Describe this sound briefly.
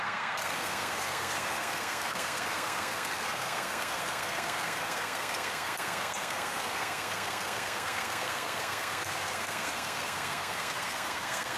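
Steady, even rushing hiss with no pitch, like rain.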